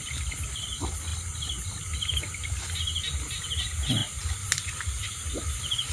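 Night insects chirping in short repeated trills, about one or two a second, over a steady high drone. Under them is a low, uneven rustle of someone pushing through bushes.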